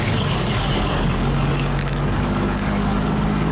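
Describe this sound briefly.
A moving road vehicle's engine and road noise heard steadily from on board.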